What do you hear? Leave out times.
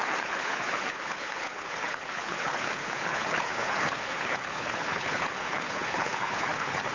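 Large opera-house audience applauding steadily during the curtain call, a dense, continuous clapping.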